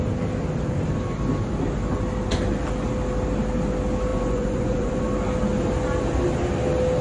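Steady machinery hum of a parked airliner at its boarding door, with a constant whine held on one pitch. A single sharp click about two and a half seconds in.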